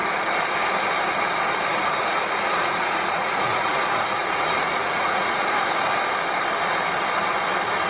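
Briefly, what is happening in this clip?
Handheld gas blowtorch on a screw-on gas cartridge, its flame hissing loudly and steadily without a break.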